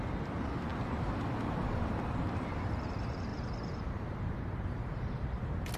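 Steady city street traffic noise, swelling about one to two seconds in, then two quick clicks of a phone camera shutter near the end.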